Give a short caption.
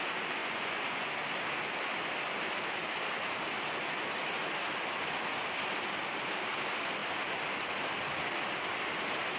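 Steady rain falling on a wet paved yard, an even hiss with no let-up.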